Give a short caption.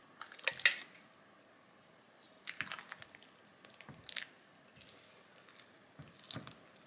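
Silicone spatula stirring and scraping thick banana muffin batter in a glass mixing bowl, with scattered clicks against the glass.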